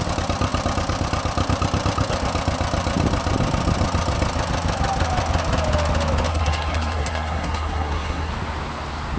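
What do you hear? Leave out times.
1949 John Deere Model M tractor's vertical two-cylinder gasoline engine running steadily while the tractor is driven slowly over gravel, with a rapid, even beat of exhaust pulses.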